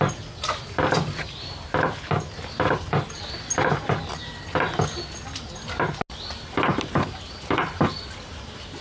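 A large kitchen knife chopping slices of fresh coconut meat into strips on a round wooden cutting board. The blade knocks on the board in a series of sharp strokes, often in pairs, about two a second, and stops shortly before the end.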